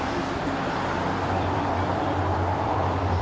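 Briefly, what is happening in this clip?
Steady road traffic: vehicles running on a road below, a continuous rush with a low engine hum that shifts in pitch as different vehicles pass.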